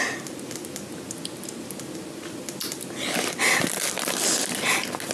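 Foil snack bag of Flamin' Hot Cheetos crinkling as a hand rummages in it for a chip. The crinkling starts about two and a half seconds in and goes on in crackly bursts until near the end.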